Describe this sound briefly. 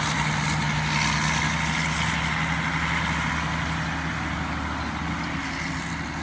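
Tracked rice combine harvester with a Hino turbo-diesel engine running steadily under load as it cuts and threshes, with a faint high whine over the engine.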